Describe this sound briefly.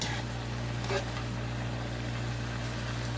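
Yardlong beans and pork belly sizzling in a nonstick wok as a plastic spatula stirs them.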